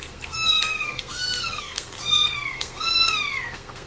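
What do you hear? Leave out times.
A kitten mewing over and over.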